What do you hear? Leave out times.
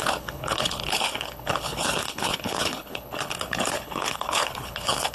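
Paper packet of Nestlé hot cocoa mix crinkling in the hand and being torn open: a dense, irregular run of crackles and rips.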